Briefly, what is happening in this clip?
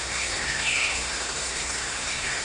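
Small waterfall splashing steadily over rocks while songbirds sing.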